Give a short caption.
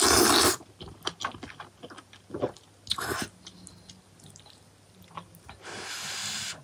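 Kimchi instant noodles in broth being slurped off chopsticks in several noisy bursts.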